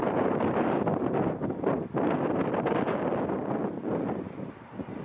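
Wind buffeting the microphone, a loud rough rumble that eases off near the end.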